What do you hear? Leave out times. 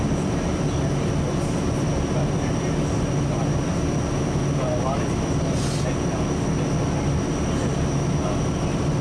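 Steady drone inside the cabin of a 2003 New Flyer DE40LF diesel-electric hybrid bus, its Cummins ISB diesel engine and Allison EP40 hybrid drive running at a constant low pitch with a thin, steady high tone above it.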